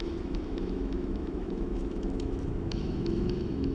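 A low, steady hum with faint high ticks scattered over it.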